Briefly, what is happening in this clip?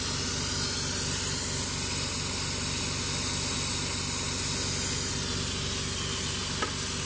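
Diesel engine of an Ingersoll Rand 7/20 towable air compressor running steadily.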